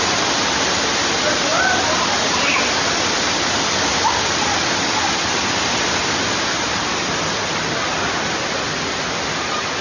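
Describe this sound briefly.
Artificial waterfall pouring off a rock grotto into a swimming pool.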